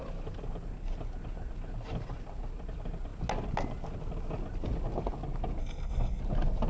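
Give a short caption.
Cabin of a VW T3 Syncro van driving over a rough gravel track.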